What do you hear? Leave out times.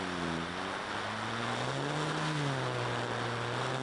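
Electric motor and propeller of a radio-controlled warbird model, heard from the aircraft itself as it flies.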